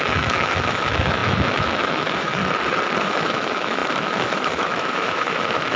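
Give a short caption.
Heavy rain falling steadily and drumming on an umbrella overhead.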